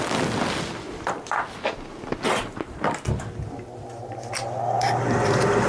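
Scattered light clicks and taps of hands working at a gas furnace's sheet-metal cabinet and filter slot, then a faint steady motor hum that builds up from about four seconds in, as the furnace starts on a call for heat.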